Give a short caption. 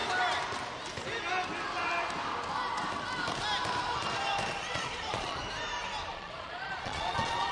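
Voices calling out throughout in a large hall, mixed with repeated thuds of taekwondo kicks landing on body protectors and feet striking the mat.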